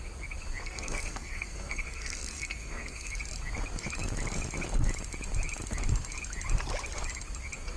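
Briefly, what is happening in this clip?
Night chorus of frogs croaking in a steady, quick rhythm over a continuous high trill of insects. Scattered thumps and rustles of footsteps on a dirt path come through.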